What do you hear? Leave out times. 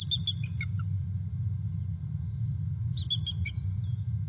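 Bald eagles calling at the nest: a run of high, chittering chirps.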